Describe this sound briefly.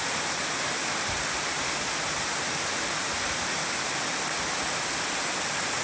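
Water pouring over a stone weir in steady cascades, with a waterfall behind: an even, unbroken rush of falling water.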